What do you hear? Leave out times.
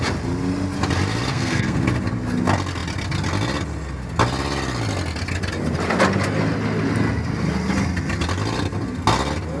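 1997 Ford Ranger's engine, heard from inside the cab, revving up and falling back again and again while driven in a demolition derby, with several sharp bangs and clatter from impacts.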